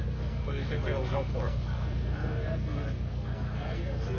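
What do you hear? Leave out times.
An engine idling steadily at an even speed, with people chatting in the background.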